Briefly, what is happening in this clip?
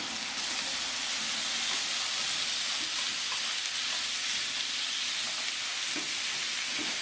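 Sliced onions sizzling in a hot frying pan, a steady high hiss, while a wooden utensil stirs them, scraping and knocking against the pan now and then.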